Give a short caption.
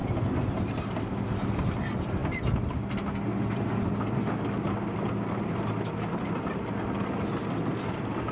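Caterpillar 953C track loader travelling: its diesel engine runs steadily while the steel track links clank continuously, with a thin high squeal now and then.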